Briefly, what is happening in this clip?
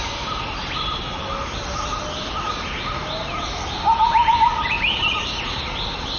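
Birds calling and chirping.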